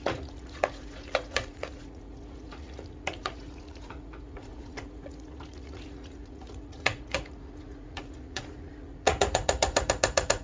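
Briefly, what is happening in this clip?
Spoon stirring chopped vegetables in a stainless steel pot: scattered scrapes and knocks against the pot.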